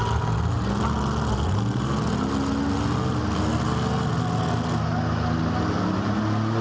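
Compact demolition derby car's engine heard from inside the cabin, revving up and down while the car pushes against another car.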